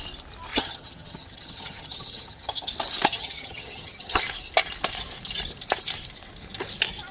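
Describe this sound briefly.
Live crabs scrabbling in a basin, their legs and shells making irregular clicks and scratches against its sides, with light splashing in the shallow water at the bottom.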